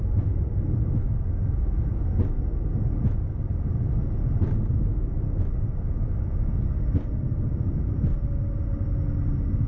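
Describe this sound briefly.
Cockpit noise of a Bombardier Challenger 350 jet: a loud, steady low rumble of its turbofan engines and the air rushing past, with faint whines that slowly fall in pitch as the engines wind down, and scattered light clicks.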